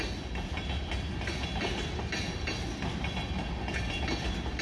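Freight train of covered hopper cars rolling past without slowing: a steady low rumble of steel wheels on rail, with repeated clacks as the wheels cross the rail joints.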